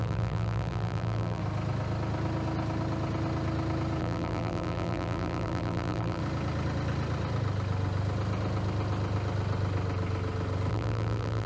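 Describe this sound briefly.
Bad Boy 4035h compact diesel tractor engine running steadily, driving a PTO stump grinder.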